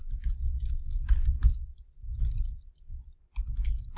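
Typing on a computer keyboard: quick runs of key clicks with dull thumps underneath, in three bursts with short pauses between them.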